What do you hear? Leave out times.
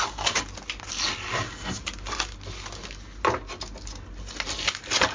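Paper wrapping rustling as it is peeled off a new pine wooden chopping board.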